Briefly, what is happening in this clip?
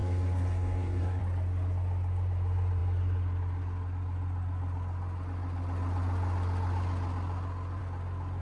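A diesel tow truck, a 12-valve Cummins, idling with a steady low hum.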